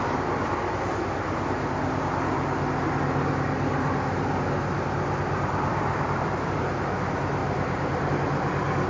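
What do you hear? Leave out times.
Approaching CN freight train led by GE C44-9W diesel locomotives.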